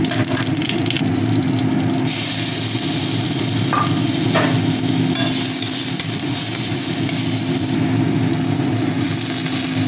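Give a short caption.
Chopped vegetables (onion, cauliflower, green capsicum) sizzling as they fry in hot oil in a pan while a spatula stirs them.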